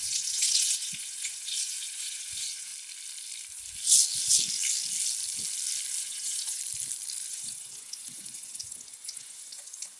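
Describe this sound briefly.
Oil and chopped herbs sizzling in a metal frying pan over a wood campfire, with sharp crackles from the fire.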